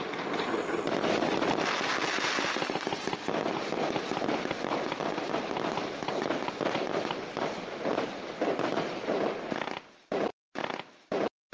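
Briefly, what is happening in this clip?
A Lesli Silver King Connect firework cake, 144 shots of 25 mm calibre, firing a rapid, dense string of launches and aerial bursts.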